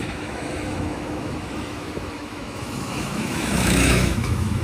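Street traffic noise, with a motor vehicle passing close by, loudest about four seconds in.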